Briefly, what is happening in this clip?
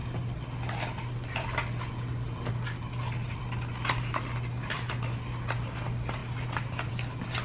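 Cardboard and plastic-wrap packaging being handled, with many small irregular clicks and crinkles, over a steady low hum.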